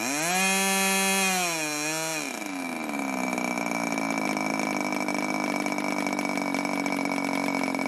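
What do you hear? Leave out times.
Webra Silverline .61 two-stroke model glow engine driving an 11x7 propeller. It runs steadily at low speed.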